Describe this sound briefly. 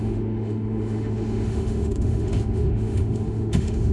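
Boat motor running steadily at idle, a low, even hum.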